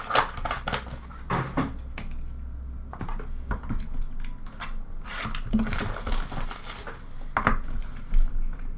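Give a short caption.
Trading-card packaging and plastic card holders being handled over a plastic bin: irregular rustling and crinkling of wrapper and cardboard, mixed with light clicks and knocks.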